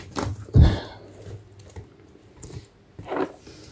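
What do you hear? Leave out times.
A degu scurrying over sheets of paper on a desk, its feet making a few short, faint scratchy scuffs.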